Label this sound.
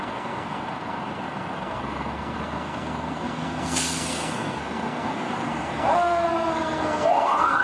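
fire truck siren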